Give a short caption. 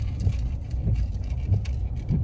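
Vehicle driving on a rough road: a steady low rumble with frequent knocks and rattles.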